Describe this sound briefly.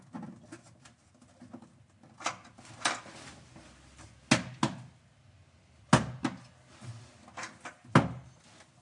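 A camper wiring plug and its cord being handled and fitted into a socket in a pickup's bed: an irregular run of small clicks and knocks.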